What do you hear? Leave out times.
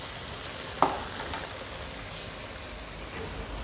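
Ground chili spice paste frying in oil in a wok, with a steady soft sizzle.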